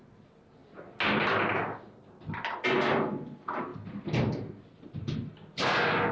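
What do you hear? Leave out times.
Table football in play.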